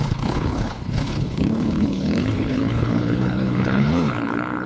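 Off-road motorcycle engine running hard as a bike rides along a dirt track; its pitch climbs and then drops sharply about four seconds in.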